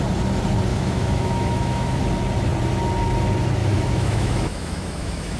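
Small fishing boat's engine running, a steady low hum that cuts off abruptly about four and a half seconds in, leaving a fainter steady hiss.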